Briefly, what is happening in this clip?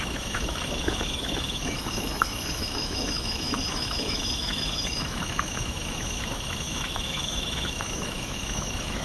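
Night insects chirping in a steady, regularly repeating rhythm, with scattered small clicks and crunches from wild boar rooting and feeding close by.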